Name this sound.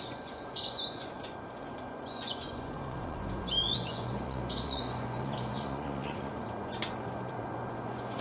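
songbird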